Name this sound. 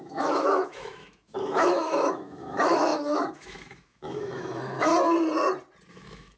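dog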